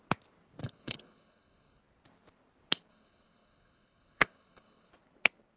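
Scattered sharp clicks and taps, about a dozen spaced irregularly, with quiet room noise between them.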